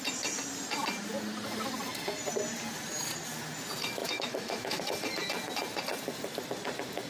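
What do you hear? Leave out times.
Steel trowel working a bed of wet cement mortar.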